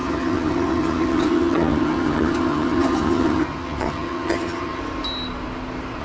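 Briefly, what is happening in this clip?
Induction cooktop humming steadily under a steel saucepan, with a few light clinks of a spatula against the pan.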